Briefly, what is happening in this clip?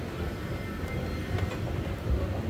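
Shopping-centre ambience: a steady low rumble of building machinery and air with faint indistinct voices and a few light clicks.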